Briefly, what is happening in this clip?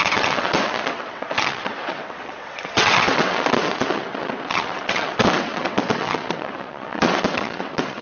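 Aerial fireworks shells bursting in quick succession.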